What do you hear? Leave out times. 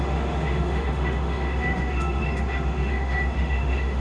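Metra bilevel commuter train standing at the platform: a steady low hum with several constant high-pitched whines over it.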